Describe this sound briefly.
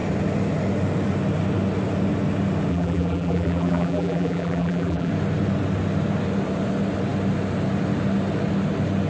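Bristell light aircraft's piston engine and propeller running steadily in flight, a constant drone heard inside the cockpit.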